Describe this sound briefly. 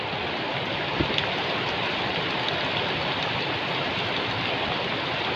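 Heavy rain falling on the surface of a creek.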